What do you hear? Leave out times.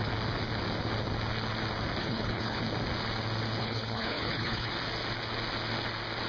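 RC floatplane's motor throttled up in short bursts with quiet gaps.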